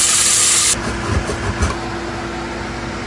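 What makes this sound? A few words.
pouring water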